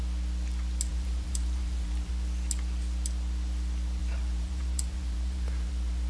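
A computer mouse clicking now and then, six or seven sharp clicks at uneven intervals, while equalizer sliders are dragged, over a steady low electrical hum.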